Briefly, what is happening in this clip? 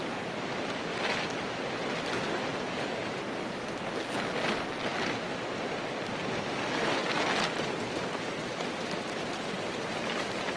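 Steady rain falling.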